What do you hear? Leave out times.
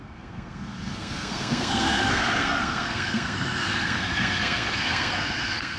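Czech Railways passenger train with a class 162 electric locomotive at the rear running past along the platform track.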